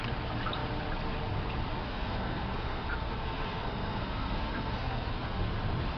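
Distilled water squeezed from a plastic wash bottle trickling and dripping off a glass microscope slide into a steel sink, gently rinsing off the Giemsa stain, with a few faint drips over a steady background hum.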